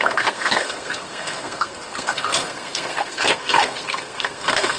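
Jack Russell terrier crunching dry kibble: irregular, crisp crunches a few times a second.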